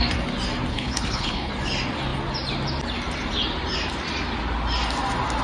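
Small birds chirping now and then, short falling chirps, over a low steady hum of background noise.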